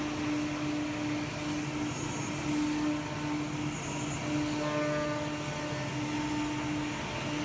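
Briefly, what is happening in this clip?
ATC CNC wood router's spindle cutting letters into a wooden board: a loud, steady run of spindle whine and cutting noise, with a low hum that keeps breaking on and off.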